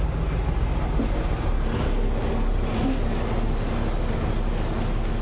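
Semi-truck diesel engine running with a steady low rumble, heard from inside the cab as the truck pulls away from a stop.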